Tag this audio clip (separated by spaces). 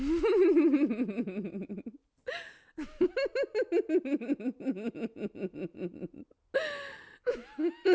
macbeth evil-laugh wicked shakespeare witch cackle voice